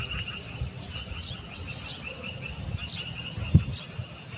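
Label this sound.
insects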